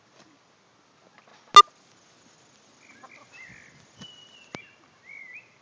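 A single sharp, loud tap about two seconds in, then a few faint high chirps and soft calls from hens near the end.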